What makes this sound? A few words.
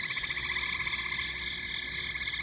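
frog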